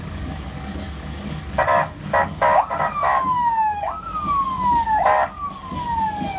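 A vehicle siren sounding a repeating sweep that jumps up sharply and slides slowly down, starting about three seconds in, after a quick run of horn honks, with more honking near the end, all over the low rumble of passing vehicle engines in a slow convoy.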